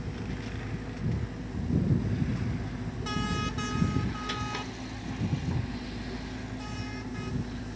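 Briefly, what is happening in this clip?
Cat 313 tracked excavator's diesel engine running steadily under working load as it digs and loads sand.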